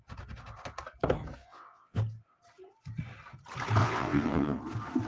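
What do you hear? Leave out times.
Kitchen knife cutting an eggplant into rounds on a cutting board: a few short strokes.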